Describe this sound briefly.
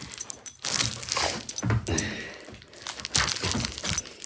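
Dog's collar tags jingling, with irregular light clicks and rustling as the dog moves about and shakes a plush toy.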